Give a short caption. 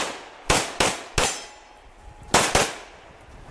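Handgun fired in rapid pairs and strings of several shots.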